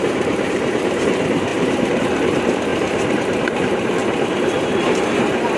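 Steady engine-like rumble of street machinery, with a few faint clicks of a knife tapping a wooden chopping board as a tomato is sliced.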